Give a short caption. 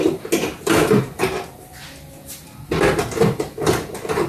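Irregular clicks, knocks and rustles of a portable embroidery machine's plastic body and parts being handled and shifted by hand.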